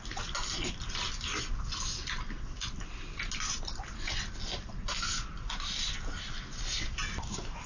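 Water splashing and trickling, with irregular small clicks and knocks.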